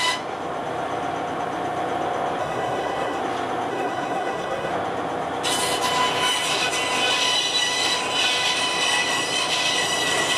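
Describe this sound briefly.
Bandsaw blade cutting into a wooden axe handle to clean out the kerf for the wedge, in two passes with a high whining squeal.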